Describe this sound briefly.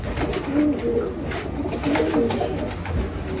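A flock of domestic pigeons cooing continuously, many birds overlapping. Scattered clicks run through it.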